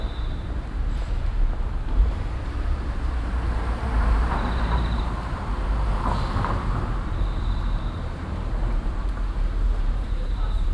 cologne, mittelstrasse, mittags
soundmap: köln/ nrw
mittelstrasse, mittags, schritte, verkehr, am ende die glocken der apostelnkirche
project: social ambiences/ listen to the people - in & outdoor nearfield recordings